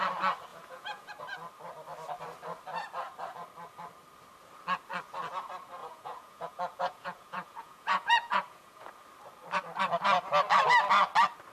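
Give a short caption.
A flock of white domestic geese honking over and over in noisy bursts as they chase one another.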